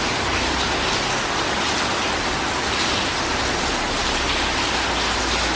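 Steady rain falling, a dense even hiss with no breaks.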